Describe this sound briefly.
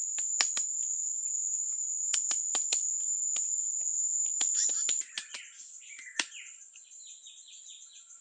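Insects buzzing steadily at a high pitch.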